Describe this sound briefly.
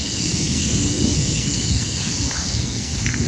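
Gusty wind buffeting the microphone.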